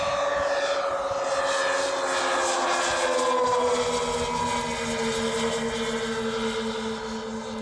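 The two Saito FG-19R3 three-cylinder radial engines of a large radio-controlled B-25 model fly past, turning three-blade propellers. The engine note is loudest about three seconds in, then drops in pitch as the plane passes and fades away.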